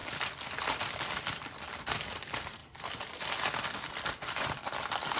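Clear plastic packaging of a diamond painting kit crinkling and rustling as it is handled, with a brief lull about two and a half seconds in.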